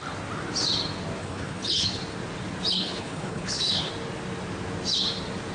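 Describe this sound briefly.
Water trickling over pond rocks.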